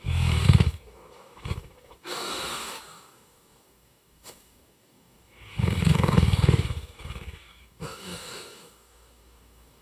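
A sleeping dog snoring: two loud rattling snores, each followed by a softer airy breath.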